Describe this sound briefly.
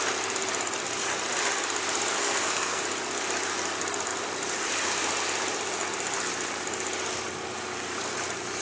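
A small boat's motor running steadily, with water rushing past the hull.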